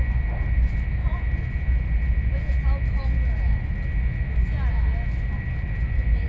Yanchao, Kaoshiung - high-speed rail
inside of the high-speed rail, Sony PCM D50 + Soundman OKM II
高雄市 (Kaohsiung City), 中華民國, 14 April